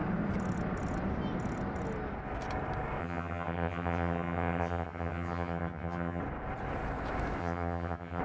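Steady low engine drone over outdoor rumble, with a few faint clicks.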